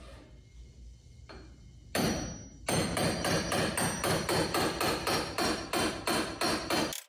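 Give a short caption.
Hammer driving a chisel against the metal lock ring on top of a fuel tank, knocking the ring round to unscrew it and free the fuel pump.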